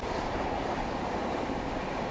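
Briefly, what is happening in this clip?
Express passenger train running at high speed, about 130 km/h: a loud, steady rush of wheel, rail and air noise.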